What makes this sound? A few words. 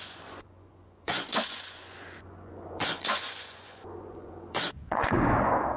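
air rifle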